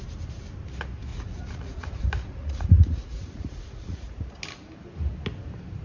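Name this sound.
brush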